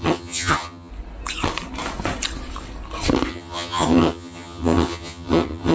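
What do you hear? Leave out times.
Hard ice cubes dusted with matcha powder being bitten and chewed: a steady run of sharp, loud crunches through the whole stretch.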